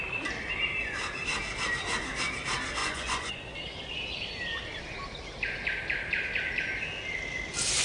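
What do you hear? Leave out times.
Birds chirping and singing in the background, with scattered knocks and clicks from kitchen work.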